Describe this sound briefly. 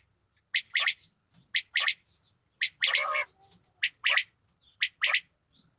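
Female common quail calling.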